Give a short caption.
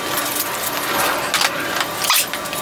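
Rapid metallic clinking and rattling of hand tools and dash hardware being worked loose inside a car's cabin, with a faint steady whine underneath.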